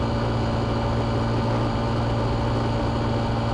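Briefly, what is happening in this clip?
Honda motorcycle engine running at a steady cruising speed while riding, one even engine note that holds throughout, over a steady rush of road noise.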